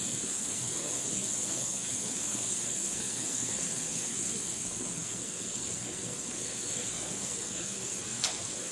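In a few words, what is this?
factory machinery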